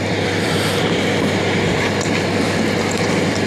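A steady low hum over a constant background noise, with a few faint, short clicks.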